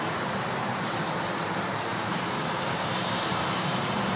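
Steady outdoor background noise of distant road traffic.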